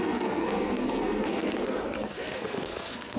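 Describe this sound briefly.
Snowplow passing by.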